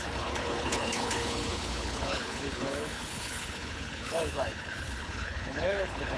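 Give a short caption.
Amtrak Superliner passenger train pulling away, its diesel locomotives and rolling cars giving a steady low rumble, with a few short high squeals and glides over it.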